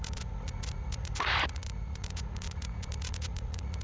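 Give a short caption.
Cessna Skyhawk's four-cylinder engine idling as a steady low hum, heard through the intercom with faint ticking static.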